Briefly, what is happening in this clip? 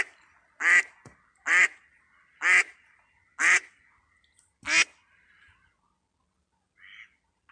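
Duck quacking.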